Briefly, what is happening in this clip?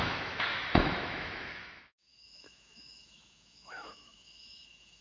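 Bow shot.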